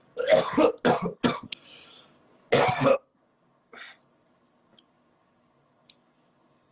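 A man coughing and clearing his throat: a string of short, sharp coughs in the first three seconds, then one faint one.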